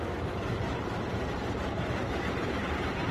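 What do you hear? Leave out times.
Wildcat's Revenge roller coaster train running on its steel track, a steady rumble of wheels with a faint whine over it.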